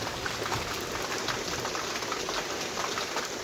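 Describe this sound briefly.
Storm rain falling steadily: an even hiss of water dotted with many sharp drops striking.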